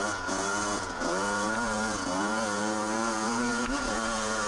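Dirt bike's two-stroke engine revving as the throttle is worked, its pitch rising and falling again and again without a break.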